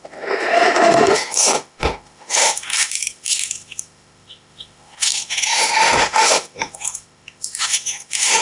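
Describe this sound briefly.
Slime being stretched, pressed and kneaded with rainbow sprinkles mixed into it: sticky crackling and crunching.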